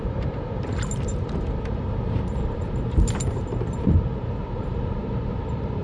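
Metallic clinking and jangling, a few times, as a hooked lure is worked free of a landed pike on an aluminium boat deck, with two dull thumps on the deck a little after the middle, over a steady low rumble.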